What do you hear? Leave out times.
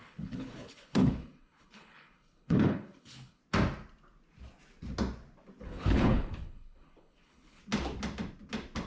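Wooden bed parts being moved and set in place: irregular knocks and thuds of wood against wood and floor.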